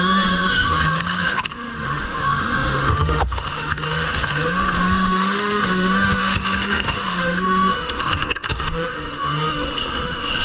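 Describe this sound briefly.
Two-stroke engine of a 1979 Arctic Cat Jag 3000 snowmobile racing at high revs. The pitch climbs and falls back again and again as the throttle is worked through the course, over a rough low rumble.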